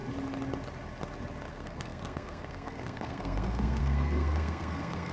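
Garbage truck's diesel engine at a distance, its low rumble growing louder about three and a half seconds in as the truck moves off, over a light patter of rain and drips.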